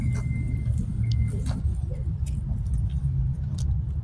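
Low outdoor rumble, with a thin steady high whistle that breaks off twice and stops after about a second and a half, and scattered light clicks.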